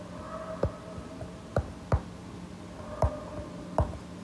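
Stylus tapping on a tablet's glass screen while writing: about five sharp, separate clicks at uneven spacing over a faint steady hum.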